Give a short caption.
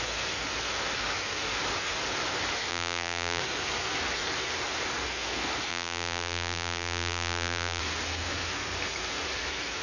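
Fountain jet spraying up and splashing down into its basin: a steady hiss of falling water.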